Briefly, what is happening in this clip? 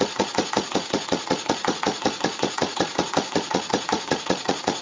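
Stover/Duro AC 1/2 HP antique air-cooled single-cylinder stationary engine running steadily, with a rapid even beat of exhaust pulses.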